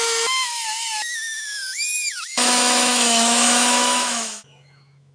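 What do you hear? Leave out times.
Bosch angle grinder with a thin abrasive cut-off disc, mounted as a table saw, whining at high speed while it cuts a slot through a board.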